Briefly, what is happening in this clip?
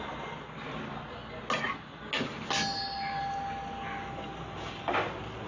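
Wooden spatula stirring and scraping spinach and grated coconut in a clay pot, with a few sharp knocks.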